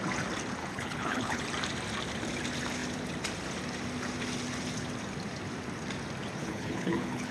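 Water trickling steadily in a tarpaulin fish pond.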